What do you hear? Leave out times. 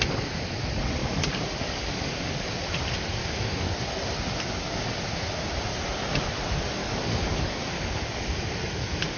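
Mountain stream cascading over boulders: a steady wash of rushing water, with a few faint sharp clicks scattered through.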